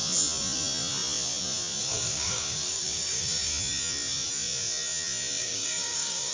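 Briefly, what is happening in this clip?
A steady low hum with hiss and no distinct events.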